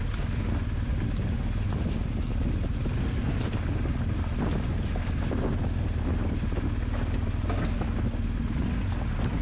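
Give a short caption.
Large twin-cylinder adventure motorcycle running at low revs as it rolls down a loose rocky gravel track, heard from on the bike. Its tyres crunch over the stones with frequent small knocks and rattles.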